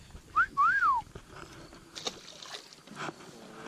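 Two short whistled notes: a quick rising chirp, then a note that rises and falls. After them come a few light knocks and handling noise on a boat.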